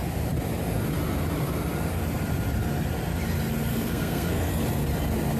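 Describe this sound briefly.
Steady low machinery drone and rumble.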